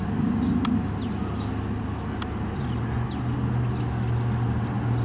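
A vehicle engine running with a steady low hum that grows louder about three seconds in, while small birds chirp repeatedly. Two sharp clicks stand out.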